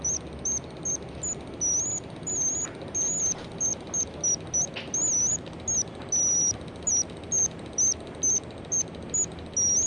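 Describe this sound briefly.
Jaquet Droz Charming Bird singing-bird automaton watch singing through its miniature whistle system.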